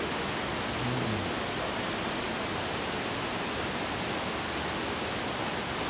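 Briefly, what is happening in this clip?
Steady rushing of stream water in a narrow rock gorge: an even hiss that does not change.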